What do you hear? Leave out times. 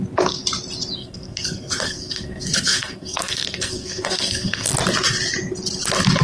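Hands crumbling and rubbing cement clumps and powder in a tub: irregular gritty crunches and rustles, a few loud crunches among softer crumbling.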